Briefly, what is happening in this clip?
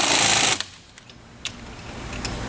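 Pneumatic impact wrench hammering the bolts of an inboard boat's prop-shaft coupler tight. It runs in several short bursts.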